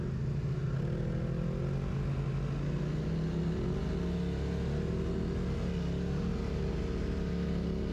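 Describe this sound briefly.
Polaris ATV engine running steadily under moderate throttle while riding, heard close up from the handlebars, with tyre and trail noise over it.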